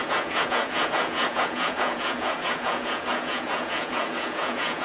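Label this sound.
sanding block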